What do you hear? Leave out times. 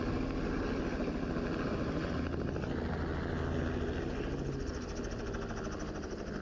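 Two helicopters flying low and close overhead, their rotors chopping steadily.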